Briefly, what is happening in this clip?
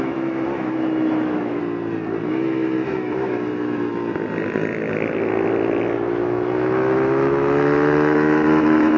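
Flat-track racing motorcycle engine heard from on board, revving up along the straights and backing off into the turns.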